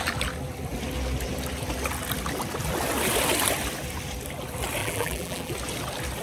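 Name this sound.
waves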